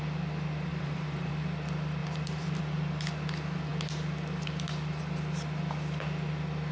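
A steady low hum, with a scatter of small clicks and taps between about two and a half and six and a half seconds in as a new iPhone 16 Pro Max is lifted out of its cardboard box tray and handled, fingernails tapping the phone.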